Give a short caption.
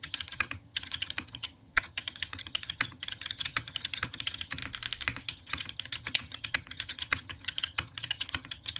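Steady fast typing on a custom mechanical keyboard: a polycarbonate-cased 65% board with a polycarbonate plate, lubed and filmed Gateron Tangerine linear switches and GMK keycaps, giving a continuous patter of keystrokes.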